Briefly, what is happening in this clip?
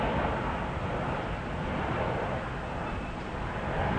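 Jet engines of an Aeroméxico Boeing 737 on landing approach with its gear down.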